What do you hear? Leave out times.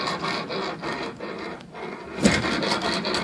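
Hand-turned homemade steam engine: the flywheel spins and the piston, a threaded carriage-bolt end, rasps in and out of its metal cylinder tube.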